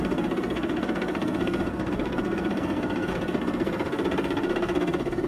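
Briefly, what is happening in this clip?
Steel inverted roller coaster's chain lift hill hauling the train up: a steady, loud mechanical rattle with fast clicking from the chain and anti-rollback.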